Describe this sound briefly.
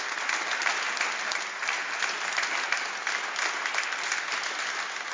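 Audience applauding steadily.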